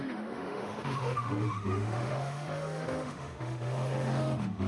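Car engine revving hard, its pitch climbing and dropping again and again, over the steady hiss of tyres spinning and screeching in a burnout. The sound cuts off suddenly at the end.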